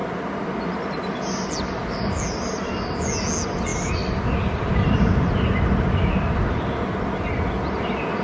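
Bald eagle calling: a quick run of about six thin, high, falling notes over a couple of seconds, followed by fainter high calls. A low rumble swells near the middle.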